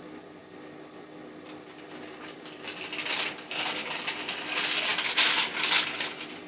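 Paper takeout bags rustling and crinkling as they are handled and opened, in a run of crackly bursts that begins a few seconds in and is loudest in the second half.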